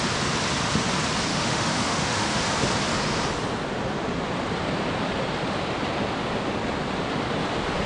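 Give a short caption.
Steady loud rush of fast-flowing mountain stream water.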